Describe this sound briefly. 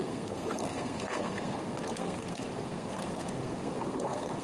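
Kayak being paddled across calm water: a steady wash of water along the hull, with many small irregular splashes and drips.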